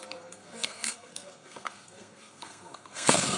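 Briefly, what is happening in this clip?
Clear plastic sweet tub being handled: light clicks and taps of the plastic.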